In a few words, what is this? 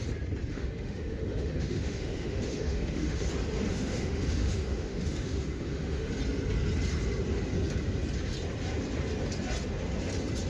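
freight train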